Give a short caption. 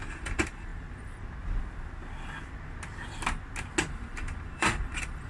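Several separate clicks and taps of a Sencor S-4800 radio cassette recorder's telescopic antenna being lifted out of its recess on top of the plastic case and laid back in its slot.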